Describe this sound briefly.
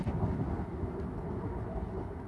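Indian Railways passenger train passing close and drawing away, its wheels rumbling on the track.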